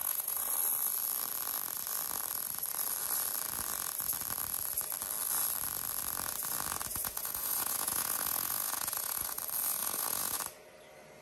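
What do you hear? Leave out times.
MIG welder arc crackling steadily as it runs a weld on a steel chassis strengthening plate.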